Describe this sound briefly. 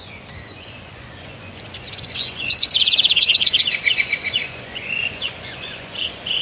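European goldfinch singing.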